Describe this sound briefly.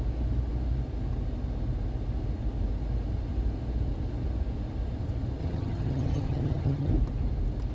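A car on the move: a steady low rumble of engine and road noise.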